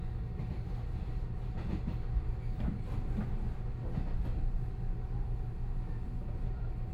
From Kaohsiung Station to Zuoying Station, This route will change in the future as the Mass Transit Railway
Kaohsiung City, Taiwan